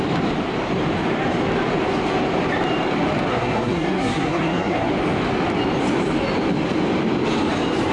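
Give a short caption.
R142A subway train running at speed through the tunnel, heard from inside the car: a steady, loud wheel-and-track noise with scattered faint clicks.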